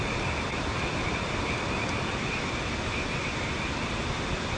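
Steady rushing outdoor ambience with a continuous thin, high trill over it.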